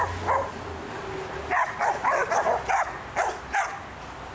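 Several Australian Shepherds barking in short, sharp volleys: a few barks at the start, a pause of about a second, then a quick run of overlapping barks that stops a little before the end.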